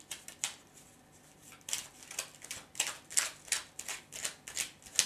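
Tarot deck being shuffled by hand, overhand style: a run of quick, irregular card taps and swishes, a few each second, with a short lull about half a second in.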